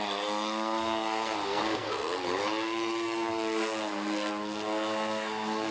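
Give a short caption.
Large radio-controlled aerobatic airplane's engine and propeller running in flight, its pitch swooping down and back up sharply a few times as it throttles and passes.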